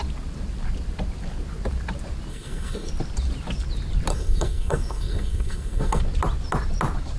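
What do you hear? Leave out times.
Cleaver blade knocking sharply against a small stick of wood, chopping at it in quick runs of light taps. A low steady rumble runs underneath.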